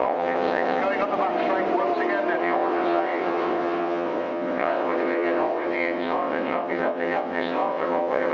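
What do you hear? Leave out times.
1000cc racing sidecar engines revving hard and changing pitch as the outfits race on the sand. Several engines rise and fall over one another throughout.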